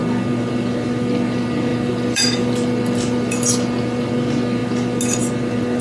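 A metal fork clinks sharply against a plate once about two seconds in, then scrapes lightly across it a couple more times as noodles are gathered up. A steady low hum runs underneath.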